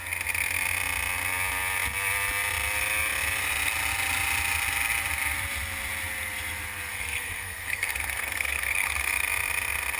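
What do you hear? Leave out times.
Racing kart engine heard onboard at speed, its pitch rising along the straights and falling back into the corners several times over.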